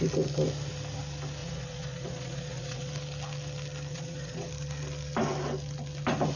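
Appam batter sizzling steadily in a hot non-stick pan on a gas burner. A few short knocks and scrapes come near the start and again near the end as the pan is lifted and swirled.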